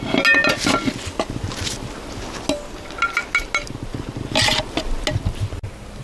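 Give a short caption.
Ceramic serving plates and a metal pot clinking against each other as cooked rice is served onto the plates. The sharp, ringing clinks come in clusters.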